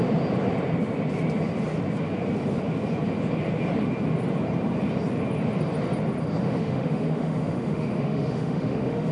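Steady rush and low rumble of a Nozomi Shinkansen bullet train running at speed, heard from inside the passenger cabin, with a faint steady high whine.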